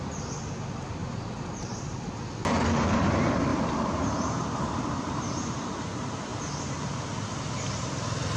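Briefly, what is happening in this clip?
Road traffic: vehicles passing.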